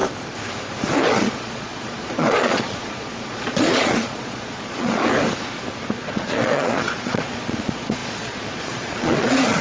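Slow, regular breathing close to the microphone: one noisy breath about every one and a half seconds, with a few faint clicks in between.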